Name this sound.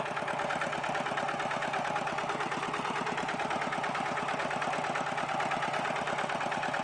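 walking tractor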